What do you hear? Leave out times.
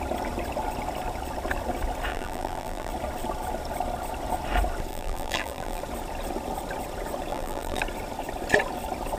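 Water heard through an underwater camera: a faint, steady, muffled rush of moving water, with a few sharp little clicks now and then.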